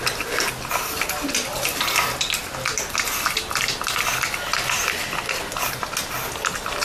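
French Bulldog puppy eating from a stainless steel bowl: faint, quick, irregular crunching and clicking as it chews.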